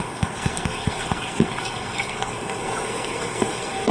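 Small sharp clicks and taps on a clear plastic tub: a quick run of faint ones at first, then one louder one, and one sharp loud click near the end.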